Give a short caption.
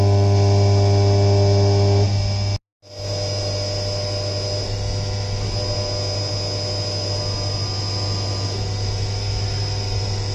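CNC vertical mill roughing out a metal billet under flood coolant: a steady machine hum with a high whine.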